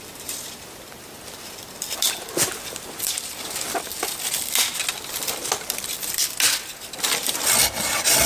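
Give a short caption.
Curved-blade hand saw cutting through a thin wooden pole in three long runs of quick back-and-forth strokes.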